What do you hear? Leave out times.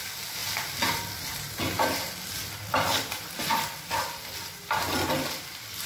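A metal spatula stirring and scraping diced potato, carrot and onion as they fry in oil in a clay kadai.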